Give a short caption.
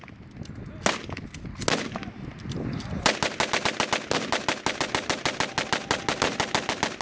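A group of rifles fired into the air as a gun salute.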